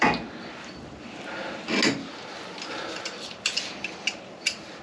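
Metal clinks from pliers working the spindle nut and its notched locking sleeve on the front wheel hub: two louder clinks, one just after the start and one about two seconds in, then a few lighter ticks.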